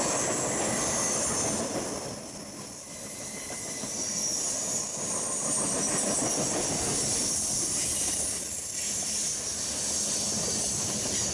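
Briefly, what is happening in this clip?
Canadian Pacific freight train's cars rolling past at close range: a steady rumble of steel wheels on the rails, with high-pitched wheel squeal that comes and goes.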